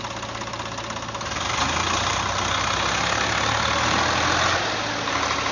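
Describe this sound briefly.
Swaraj tractor's diesel engine running and pulling a trolley loaded with soil, its engine note rising and falling several times.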